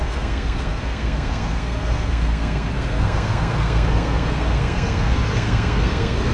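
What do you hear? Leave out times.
Steady road traffic noise, a continuous rumble of passing vehicles in a city street.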